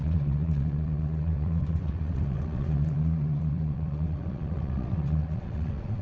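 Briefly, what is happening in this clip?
Scania L94UB CNG city bus's gas engine and drivetrain heard from inside the passenger cabin while driving: a steady low drone, with a humming engine note that comes and goes several times.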